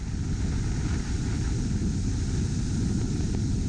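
Rigid inflatable boat running at speed across open water: a steady rush of engine drone, wind and water against the hull.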